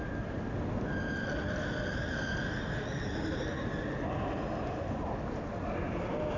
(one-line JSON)
{"title": "HBF Köln - singing escalator", "date": "2011-01-30 23:40:00", "description": "sunday night, Cologne main station, singing escalator, people going down to the subway", "latitude": "50.94", "longitude": "6.96", "altitude": "58", "timezone": "Europe/Berlin"}